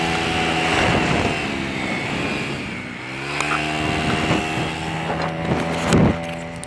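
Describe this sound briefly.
Small motorbike engine running under way.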